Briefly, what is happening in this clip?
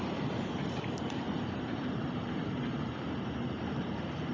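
Steady low rumble and rushing of a Nozomi Shinkansen bullet train running at high speed, heard from inside the passenger cabin.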